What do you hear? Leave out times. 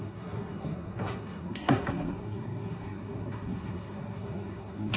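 Kitchen cabinet doors and drawers knocking shut and dishes clattering while a dishwasher is unloaded: a few sharp knocks.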